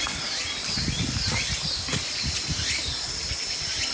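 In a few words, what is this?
insects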